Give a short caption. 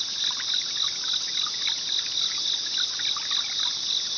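Water trickling and running in a small forest stream, with a steady chorus of insects pulsing rapidly at a high pitch above it.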